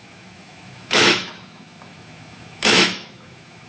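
Hammer striking a centre punch on a small steel plate, twice, each a sharp metallic tap with a short ring. The punch dents the rivet-hole marks so the drill will not scoot.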